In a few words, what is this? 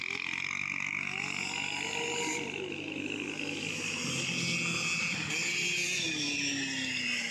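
snowmobile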